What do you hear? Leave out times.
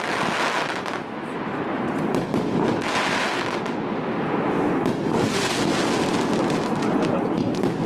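A 38 mm, 100-shot firework cake firing its shells one after another.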